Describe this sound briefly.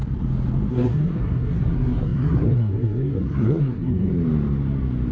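Motorcycle engine at low speed in traffic.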